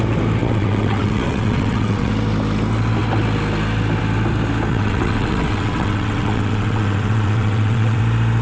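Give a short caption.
Komatsu crawler excavator's diesel engine running as the machine tracks away down a dirt slope: a steady low drone with small shifts in pitch.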